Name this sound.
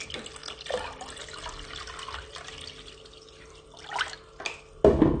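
pouring water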